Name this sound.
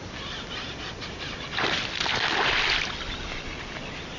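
alligator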